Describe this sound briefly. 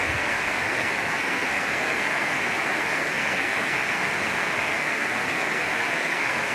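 Steady rush of water spilling over a dam spillway, an even hiss with no change in level. The flow is fairly light.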